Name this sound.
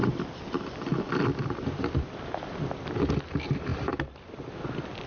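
rustling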